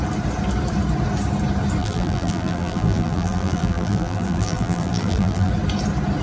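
Salmon fillet frying in oil in a frying pan, sizzling steadily with scattered small pops and crackles. A steady low hum runs underneath.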